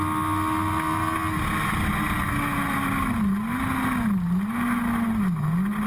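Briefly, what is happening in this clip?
Honda CBR1000RR inline-four engine at high revs, with wind rush.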